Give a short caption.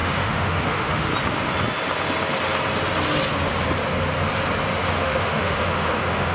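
Diesel engines of Shantui DH17C2 crawler bulldozers running steadily while they push dirt.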